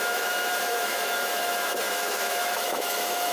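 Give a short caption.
A motor running steadily, a held whine over a hiss of rushing air, with a few faint clicks.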